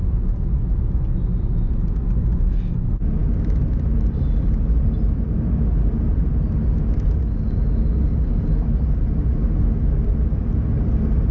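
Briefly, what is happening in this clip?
Car driving along a highway: steady low rumble of road and engine noise.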